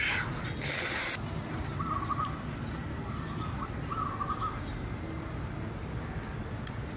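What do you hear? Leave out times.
A bird calling in the background with short, repeated, even-pitched hoots, over a steady low outdoor hum.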